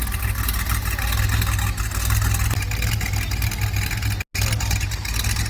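DeLorean DMC-12's V6 engine running with a steady low rumble. The sound cuts out for a moment about four and a half seconds in.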